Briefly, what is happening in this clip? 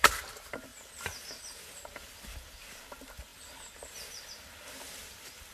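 A knife chopping on a wooden cutting board.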